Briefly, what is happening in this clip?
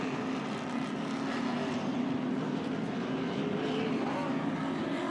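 A pack of NASCAR stock cars racing past at speed, their V8 engines running loud and continuous, with several engine pitches overlapping and shifting.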